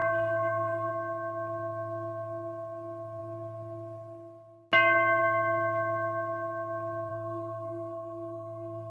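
A deep bell struck twice, about five and a half seconds apart, each stroke ringing long and slowly fading.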